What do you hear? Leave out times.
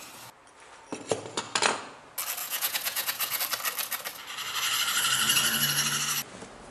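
Steel axe blade clamped in a vise being sharpened by hand, the sharpener rasping along the edge.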